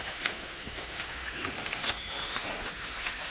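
Steady high-pitched drone of insects, with scattered crackles and snaps of leaves and twigs in the undergrowth.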